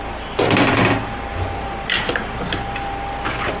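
Tableware being handled on a plastic cutting board: a few light knocks and clinks as a glass bowl and plate are moved and set down. The loudest knock comes about half a second in and smaller ones follow, over a faint steady hum.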